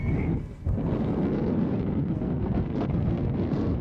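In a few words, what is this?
wind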